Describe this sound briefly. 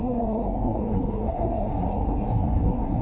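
Audi TT RS's turbocharged 2.5-litre five-cylinder engine under full-throttle acceleration, heard from inside the cabin. The pitch climbs steadily and drops sharply at each of several quick upshifts. Each gear pulls longer as speed builds past 200 km/h.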